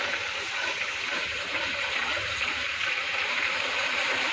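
Hot sesame oil sizzling steadily in an iron wok as chopped ginger, garlic and chilli fry, with soy sauce just poured in, while a metal spatula stirs.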